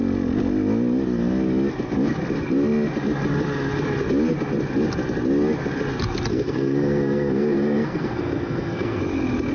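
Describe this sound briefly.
2018 KTM 250 XC-W TPI two-stroke dirt-bike engine under way on a trail, its pitch rising and falling over and over as the throttle is opened and closed.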